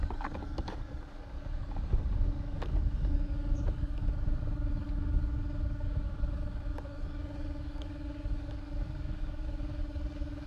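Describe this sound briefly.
Wind buffeting the microphone in gusts, over a steady low hum, with scattered clicks and knocks.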